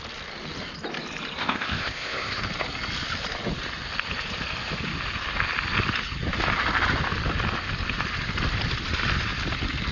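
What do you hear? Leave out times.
Wind buffeting the microphone over the steady rolling noise of a mountain bike riding a dirt trail.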